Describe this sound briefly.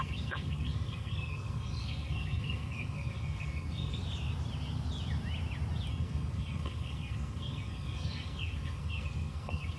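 Wild turkey calling.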